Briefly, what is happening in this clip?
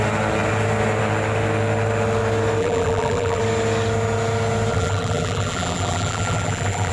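JR Forza 450 electric RC helicopter hovering: a steady whine from the motor and main rotor.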